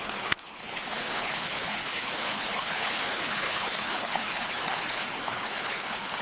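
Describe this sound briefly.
Small sulfur-water stream rushing and splashing over rocks, a steady rush of water.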